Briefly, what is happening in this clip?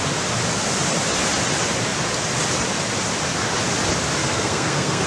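Ocean surf.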